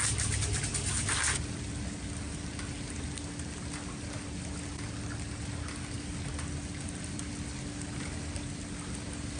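Water spraying hard from a garden hose, cut off suddenly about one and a half seconds in. It is followed by a softer steady wash of water noise with scattered small drips and a steady low hum.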